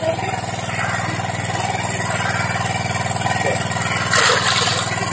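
Small engine running steadily at an even speed, with a short burst of noise about four and a half seconds in.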